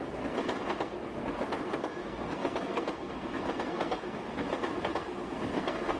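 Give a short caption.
JR Freight M250 Super Rail Cargo electric container train passing at speed, its wheels clattering over the rail joints in a steady rush of clickety-clack.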